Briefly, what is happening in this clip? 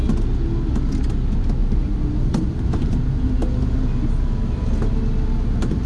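Boat's outboard motors running with a steady low drone, with scattered small knocks and clicks as fish are handled on the fibreglass deck.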